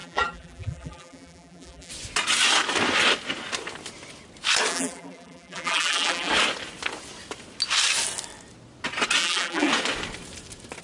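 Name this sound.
rake on gravel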